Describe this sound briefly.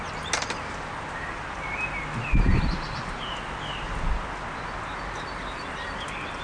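A wooden beehive being opened.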